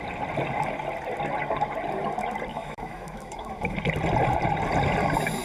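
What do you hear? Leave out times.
Scuba regulator breathing heard underwater: a short hiss of each inhalation and a loud gurgling rush of exhaled bubbles.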